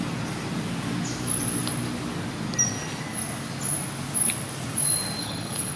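Outdoor ambience: a steady low rumble with a few faint, short, high-pitched chirps and thin whistles scattered through it.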